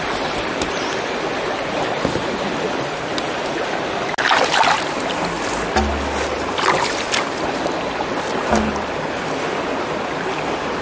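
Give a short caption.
Steady rush of running water.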